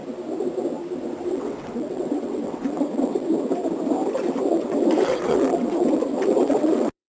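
A loft full of Greek wuta pigeons cooing, many birds at once in an overlapping murmur that grows a little louder, then stops abruptly about six and a half seconds in.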